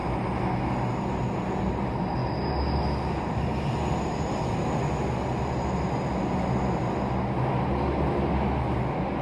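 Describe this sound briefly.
Alstom Metropolitan C830 Circle Line metro train heard from inside the car: a loud, steady rumble of wheels and traction motors at speed.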